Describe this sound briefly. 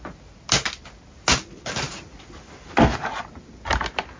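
Phone-case packaging being opened by hand.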